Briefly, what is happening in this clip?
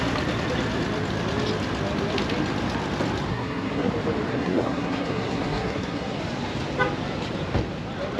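Car-show parking-lot ambience of distant voices and idling cars.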